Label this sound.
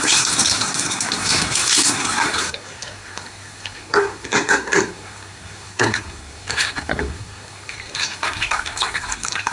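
water tap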